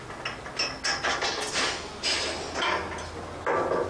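Hammer blows on steel scaffolding tubes and clamps, a run of irregular metallic knocks, each ringing briefly: the scaffold being knocked apart.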